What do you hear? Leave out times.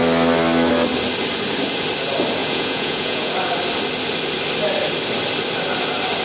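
Kimla CNC cutting head running, its oscillating knife buzzing as it cuts gasket sheet over a steady machine hum.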